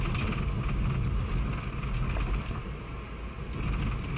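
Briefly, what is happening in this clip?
Low rumble of a car driving slowly in town and gathering speed, picked up by a camera on the dashboard, with scattered light knocks and rattles.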